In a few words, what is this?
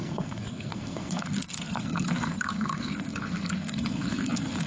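insect, sieve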